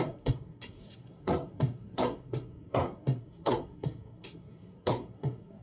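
Leather cricket ball bounced repeatedly off the face of a grade 1 Kashmir willow cricket bat (RNS Atomic), giving a run of sharp wooden knocks at an uneven pace of about one to two a second, some louder and some lighter. The knocking tests the bat's ping, or "punch".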